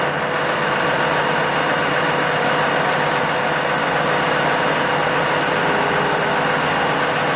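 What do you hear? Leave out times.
Ram 5500's 6.7-litre Cummins turbo-diesel running steadily at idle while it powers the Versalift LT56 aerial lift's hydraulics as the boom is lowered to its rest, with steady whining tones over the engine.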